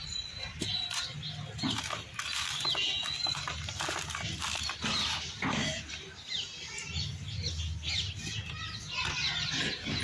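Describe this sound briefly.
Hands crushing dry, pressed yellow soil lumps and sifting the loose powder through the fingers into a plastic basin: many irregular gritty crunches and crackles over a soft trickling hiss.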